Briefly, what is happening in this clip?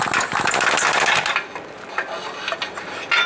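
Power wrench with a 15 mm socket spinning off a rusty exhaust flange nut on a catalytic converter.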